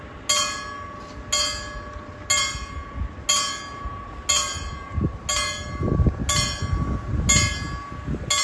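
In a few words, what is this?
crossing bell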